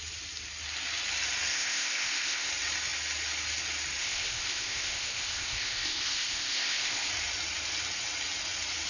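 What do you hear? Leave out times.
Chicken and mushrooms sizzling steadily in a frying pan.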